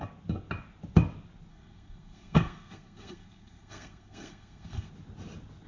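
A few short metallic knocks and clicks as a camshaft is set into the cam journals of a Toyota 1UZ-FE V8 cylinder head, the two sharpest at about a second and a half and near two and a half seconds in.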